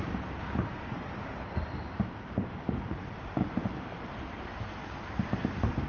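Aerial firework shells bursting at a distance: an irregular run of dull booms, at times several a second, over a steady low rumble.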